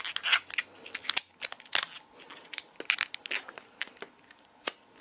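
A clear 160 latex modelling balloon being squeezed and knotted by hand: irregular small crinkling, rubbing and clicking sounds. A single sharp snip near the end as scissors trim the knotted balloon.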